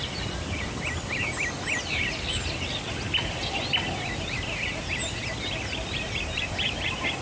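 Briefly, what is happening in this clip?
Chorus of birds with many overlapping high chirps and trills.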